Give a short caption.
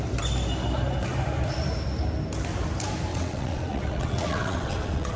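Badminton rally.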